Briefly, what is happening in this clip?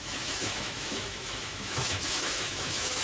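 Rough rubbing and scraping noise at a kitchen counter, coming and going in surges.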